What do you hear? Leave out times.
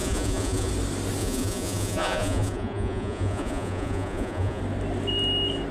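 Steady electric hum inside a Solaris Urbino 18 IV Electric articulated bus standing at a stop.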